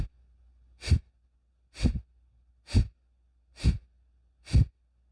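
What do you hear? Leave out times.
A person doing Kapalabhati breathing.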